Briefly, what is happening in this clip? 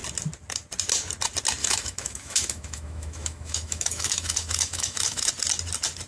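Rapid, irregular clicking and tapping of the hard plastic throttle pedal and its attached throttle position sensor as it is squeezed and released by hand.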